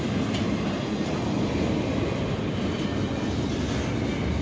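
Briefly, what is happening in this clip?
Double-stack intermodal freight well cars rolling past close by: a steady, loud rumble of steel wheels on rail, with scattered clicks and knocks.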